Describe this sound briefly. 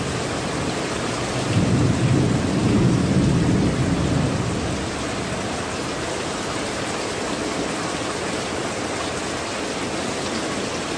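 Steady heavy rain pattering on clay tile roofs and foliage.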